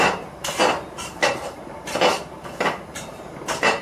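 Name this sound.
cooking pot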